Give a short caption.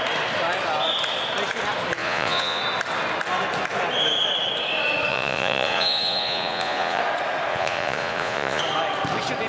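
Busy gymnasium din: many overlapping voices echoing in the hall, balls bouncing on the hardwood floor, and frequent short, high sneaker squeaks.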